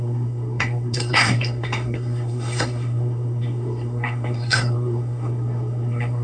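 Light clicks and taps of rigid plastic card holders being handled and set down, a few irregular ticks with the sharpest near four and a half seconds in, over a steady low hum.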